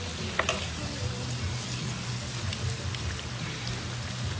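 Empanadas deep-frying in hot oil in an electric skillet: a steady sizzle with scattered small pops and crackles.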